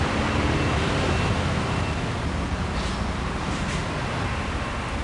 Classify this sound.
Sound effects > Human sounds and actions